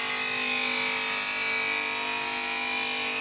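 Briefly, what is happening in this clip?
Manual shaped-glass edging machine grinding the edge of a glass sheet.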